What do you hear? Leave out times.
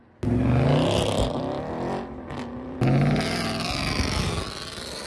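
Dodge muscle cars, a Challenger and a widebody Charger, accelerating hard past one after another, their engine notes rising as they pull away. Several passes are cut together, with abrupt breaks between them.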